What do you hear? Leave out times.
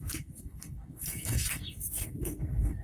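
Handling of a shrink-wrapped vinyl LP and its cardboard box: faint, scattered clicks and crinkles of plastic wrap and card.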